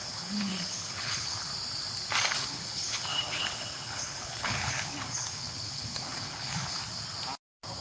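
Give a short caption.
A steady, high-pitched insect chorus outdoors, with scattered light clicks and rustles.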